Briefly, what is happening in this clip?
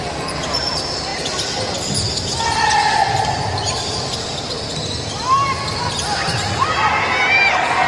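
A basketball bouncing on a hardwood court during live play, with players' and spectators' voices echoing in a large gym.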